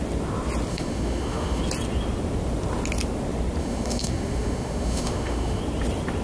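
Sulcata tortoise biting into raw vegetable slices, sweet potato and cucumber, with a sharp crunch about once a second over a steady low background rumble.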